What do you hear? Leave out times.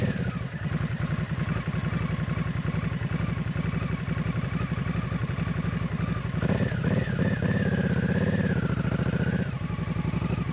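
2023 Harley-Davidson Nightster Special's Revolution Max 975T V-twin, heard through an S&S Grand National slip-on muffler.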